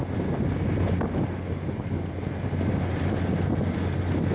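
Wind buffeting the microphone over rough seas churning against a fishing boat's hull, with a steady low hum from the boat underneath.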